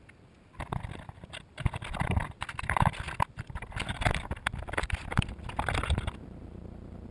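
Handling noise of a handheld camera being moved and positioned against a pickup's bed and tailgate: rustling and scraping with several sharp knocks, starting about half a second in and stopping near the end, after which only a faint steady hiss remains.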